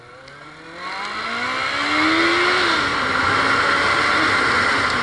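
Motorcycle engine accelerating hard, its pitch climbing steadily for about three seconds, then dropping a little and holding high, with wind and road noise building as speed rises.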